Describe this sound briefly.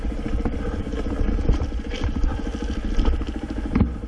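Dirt bike engine running as the bike rides a rough forest trail, with scattered knocks and rattles.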